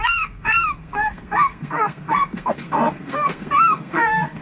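Twelve-day-old Shar Pei puppies whimpering and squealing: a steady run of short, high, arching cries, about two or three a second.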